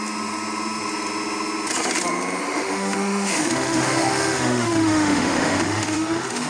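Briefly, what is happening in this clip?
Electric juicer motor running as carrots are pushed through it. Its pitch sags and recovers again and again as each carrot loads the motor.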